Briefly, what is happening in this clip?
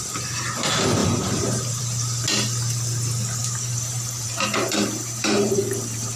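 Cabbage masala vadas deep-frying in hot oil in a steel kadai, a steady sizzle, with several sharp clinks of a metal slotted spoon against the pan as the golden, done vadas are scooped out.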